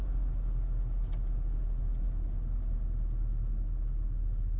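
Volkswagen Transporter T3's 1.6-litre diesel engine and road noise heard inside the cab while driving: a steady low drone.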